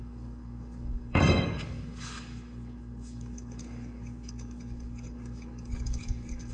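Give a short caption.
Small metal clutch parts being handled.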